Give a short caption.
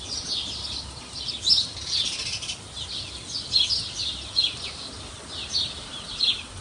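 Birds chirping over and over, with a steady rushing noise beneath.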